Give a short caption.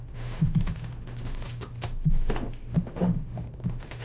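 Plastic shrink-wrap and foil packaging on trading card boxes crinkling and tearing as they are unwrapped by hand, with several sharp knocks of boxes set down on the table. A low steady hum runs underneath.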